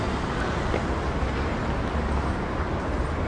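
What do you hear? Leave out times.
City street ambience: a steady low traffic rumble.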